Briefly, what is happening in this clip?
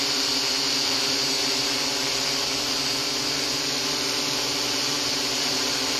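XAircraft X650 quadcopter's electric motors and propellers running steadily as it holds a hover, a buzzing hum with several steady tones.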